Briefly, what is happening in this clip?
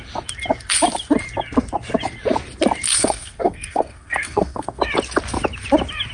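Hens clucking in quick, soft runs while ten-day-old chicks peep high above them, with a few sharp clicks close to the microphone.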